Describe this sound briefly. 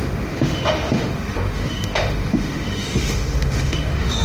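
Footsteps on a hard concrete floor, walking at an even pace, with faint short high beeps among them.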